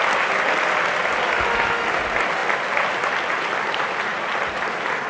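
A large seated audience applauding, the clapping slowly fading.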